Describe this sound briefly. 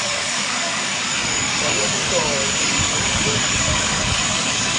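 Narrow-gauge steam locomotive standing and venting steam: a loud, steady hiss with a thin high tone running through it, no exhaust beats.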